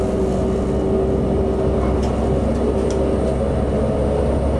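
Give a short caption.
ČD class 842 diesel railcar running along the line, heard from the driver's cab: a steady engine drone mixed with wheel and rail noise.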